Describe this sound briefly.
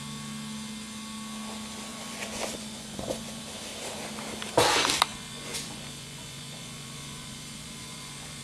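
Low steady electrical hum with a few soft rustling handling noises.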